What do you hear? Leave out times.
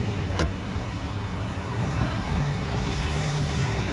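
Steady car and street traffic noise.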